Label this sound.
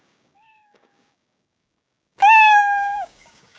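cat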